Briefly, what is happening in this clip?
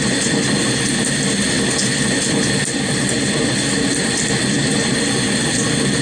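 Fire roaring steadily with scattered crackles.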